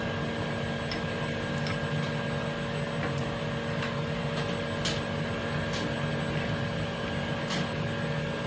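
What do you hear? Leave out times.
Steady machine hum with several fixed tones.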